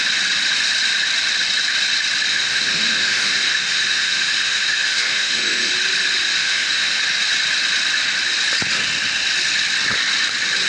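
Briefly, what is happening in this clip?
Gin pole trucks' winches and engines running steadily under load as they pull a drilling-rig drawworks up a ramp: a constant high-pitched whine with hiss and a few faint knocks.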